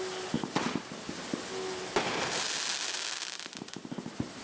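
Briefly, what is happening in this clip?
Dominator Black Lightning firework cake firing.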